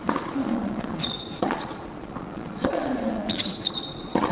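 Tennis rally on an indoor hard court: a racket strikes the ball about every second and a half, with lighter ball bounces between hits. Shoes squeak on the court surface, and a player grunts with some of the shots.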